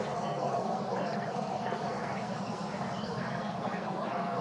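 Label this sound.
ambient noise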